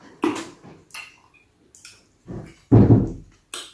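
A few short, scattered knocks and clicks, with a louder dull thump about three seconds in.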